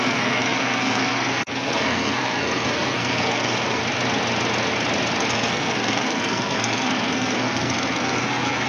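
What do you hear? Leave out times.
Tractor-driven paddy thresher running steadily under load, its engine, threshing drum and blower fan making a continuous mechanical din as threshed rice grain streams out of the outlet chute.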